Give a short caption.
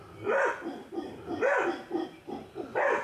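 Howler monkeys calling in the trees as a rapid run of deep, pulsing grunts.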